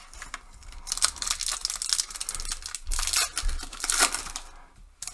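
Foil wrapper of an Upper Deck hockey card hobby pack being torn open and crinkled by hand: a run of crackling tears from about half a second in, ending about four seconds in.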